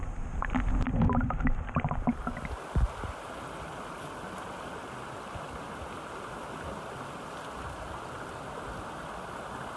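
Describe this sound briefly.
Underwater audio of a small stream: muffled rushing water with a low rumble and a run of sharp clicks and knocks.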